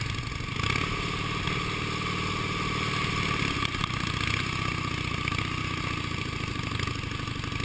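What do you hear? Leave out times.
Engine of an early vintage racing motorcycle running under way, heard from on the bike.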